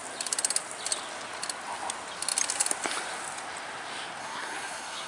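Steady outdoor background noise broken by three short runs of rapid, fine mechanical clicking: once about half a second in, again near the middle, and once near the end.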